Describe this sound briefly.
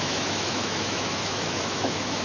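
A steady rushing noise.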